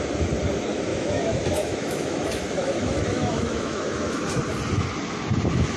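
Steady rumbling background noise with faint voices talking in the background, and a few light clicks.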